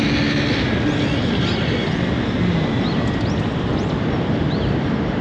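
Steady outdoor rushing noise, with a few faint, short, high bird chirps about one to three seconds in.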